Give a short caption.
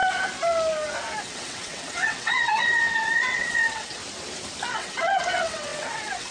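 Animal calls.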